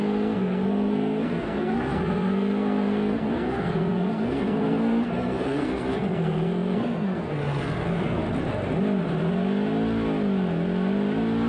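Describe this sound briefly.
Toyota Corolla drift car's four-cylinder 2AR race engine heard from inside the cabin, its revs rising and falling over and over through a drift, with tyre noise underneath.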